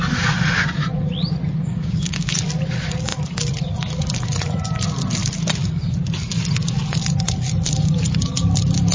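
A weedy fishing net being handled on wet mud, giving quick, irregular crackles and clicks from about one and a half seconds in, over a steady low hum.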